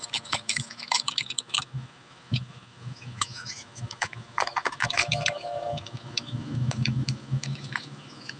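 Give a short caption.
Plastic packaging and a small stick-on LED touch lamp being handled: scattered clicks, crinkles and crackles of plastic.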